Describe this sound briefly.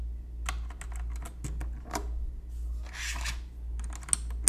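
Plastic keycaps being pressed back onto the Cherry MX Red switch stems of a Das Keyboard mechanical keyboard: irregular clicks and clacks, with short scraping rustles, over a steady low hum.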